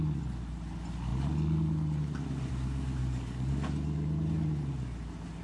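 Off-road 4x4 engine revving up and falling back in repeated surges of throttle, three pushes in a few seconds, with a sharp knock about four seconds in.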